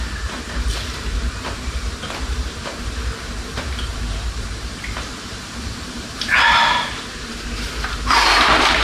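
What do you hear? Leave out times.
A man sipping beer from a can.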